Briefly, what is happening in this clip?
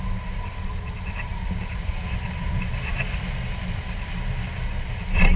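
Wind rumbling on an action camera's microphone during a low tandem paraglider glide.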